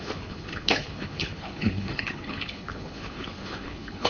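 Close-miked chewing and biting: wet mouth clicks and smacks of someone eating, with a sharper click about a second in.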